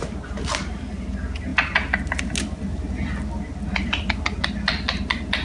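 Quick, sharp clicks and taps from a caique hanging and clambering on a bag strap. A short run comes about one and a half seconds in, and a faster run of about a dozen follows in the second half.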